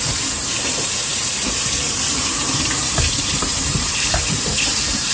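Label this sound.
water tap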